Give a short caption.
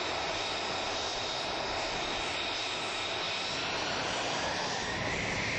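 F-35 Lightning II's F135 turbofan jet engine running at low power on the ground: a steady rushing noise with a high whine that rises a little in pitch.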